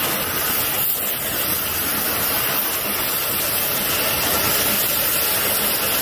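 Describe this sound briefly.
Oxy-fuel gas torch hissing steadily while its flame plays on steel bars.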